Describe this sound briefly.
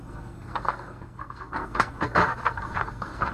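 Scratchy pen strokes and small taps on paper in irregular bursts.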